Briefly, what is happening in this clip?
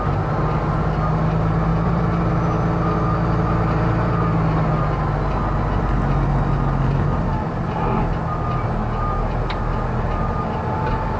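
Truck engine running inside the cab while driving, its pitch stepping up and down as the gears are worked. A faint repeated beep comes and goes, with scattered small clicks and rattles.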